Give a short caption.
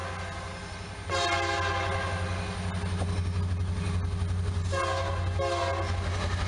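Union Pacific SD70M diesel locomotive sounding its multi-chime horn in repeated long and short blasts as it approaches and passes.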